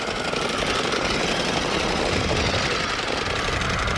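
Battery-powered RC monster truck's electric motor and gearbox running under load as it climbs a concrete skatepark ramp, with its big rubber tyres rumbling and grinding on the rough concrete in a steady gritty rattle.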